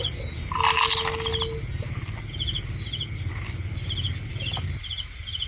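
Crickets chirping steadily: short high chirps repeating about twice a second over a fine, fast high ticking. About a second in there is one brief louder sound.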